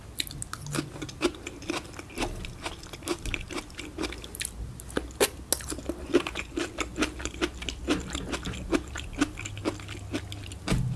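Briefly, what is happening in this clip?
Close-miked chewing and crunching of a mouthful of fried rice with shrimp and scallops: dense, irregular wet clicks and crackles, with a plastic fork picking at food on a plate.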